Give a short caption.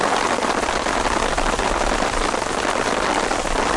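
Steady rain falling on a large camping tarp overhead: a dense, even patter of drops.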